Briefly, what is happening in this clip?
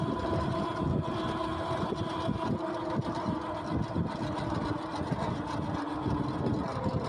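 QS138 70H electric motor on a PMC controller whining as the bike rides.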